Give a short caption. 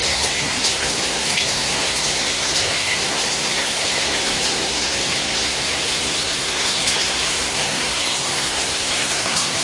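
Heavy rain pouring steadily, splashing into standing water on the ground, with scattered sharper drop splats.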